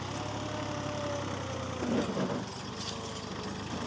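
Massey Ferguson tractor's diesel engine running steadily under way.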